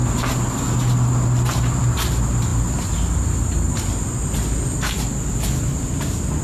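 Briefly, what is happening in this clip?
Steady high-pitched chirring of insects in the forest, with scattered footsteps of someone walking over a concrete floor.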